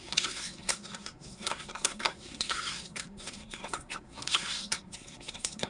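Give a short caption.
Trading cards being handled and slipped into soft plastic penny sleeves and rigid plastic top loaders: many short, irregular plastic rustles, crinkles and clicks.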